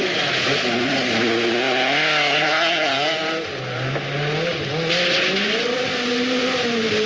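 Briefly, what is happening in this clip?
Peugeot 205 Turbo 16 rally car's turbocharged four-cylinder engine revving hard on a gravel stage.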